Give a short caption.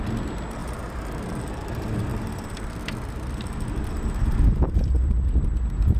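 Wind buffeting the microphone of a bicycle-mounted action camera while riding, over the rumble of the tyres on the road.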